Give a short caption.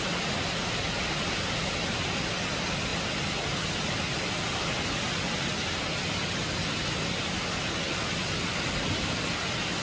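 Acquafraggia waterfall.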